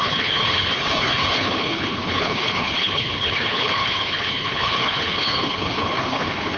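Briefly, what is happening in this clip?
NS ICMm 'Koploper' electric intercity train passing, its rolling noise carrying a steady high whine.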